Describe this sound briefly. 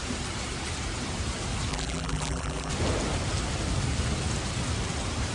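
Heavy downpour of rain falling steadily.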